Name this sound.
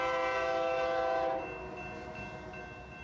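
train horn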